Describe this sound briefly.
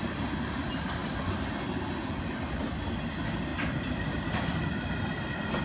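Freight cars of a mixed freight train rolling past: a steady rumble of steel wheels on rail, with scattered clicks over the joints and faint thin high squealing tones from the wheels.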